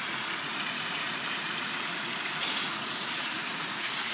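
Steady rushing hiss of water jetting from charged fire hose lines, one on a smooth-bore nozzle, with the pumping fire engine running underneath. The rush gets louder about two and a half seconds in and again near the end.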